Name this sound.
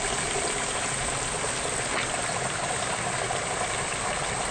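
water trickle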